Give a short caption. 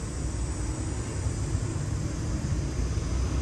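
Street traffic.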